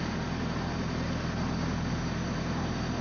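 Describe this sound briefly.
Steady low mechanical rumble with a constant hum, like a running engine, unchanging throughout.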